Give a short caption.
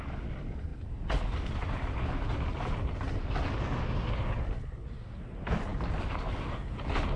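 Heavy wind rush and buffeting on a moving camera's microphone while riding a rough dirt trail, with rumbling and knocks from the ride. It dips briefly several times, with sharp knocks here and there.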